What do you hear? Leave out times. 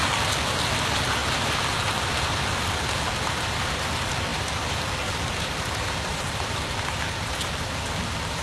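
Heavy semi truck's diesel engine running steadily at low speed under a constant hiss as it slowly tows a multi-axle lowboy trailer.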